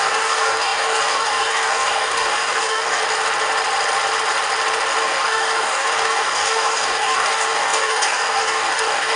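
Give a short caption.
Film projector running: a steady mechanical whirr with a constant hum.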